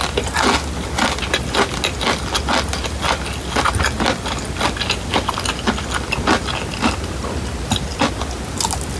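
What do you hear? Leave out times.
Biting and chewing crispy deep-fried chicken tulip drumettes: many short, sharp crunches of the fried coating in irregular bursts, with quieter chewing between them.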